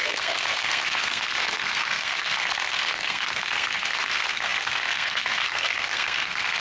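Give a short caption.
A large crowd applauding: a long, steady round of clapping from many hands.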